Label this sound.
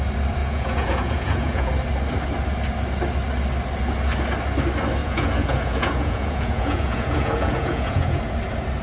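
dump truck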